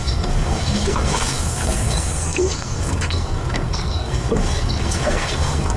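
Open-air ambience on the water: a steady low rumble, with a short high chirp repeating about every half second and scattered light clicks.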